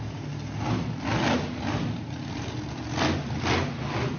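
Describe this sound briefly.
Monster truck engine running, with repeated short throttle blips, loud in an enclosed arena.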